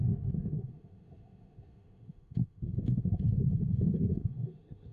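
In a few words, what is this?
scuba bubbles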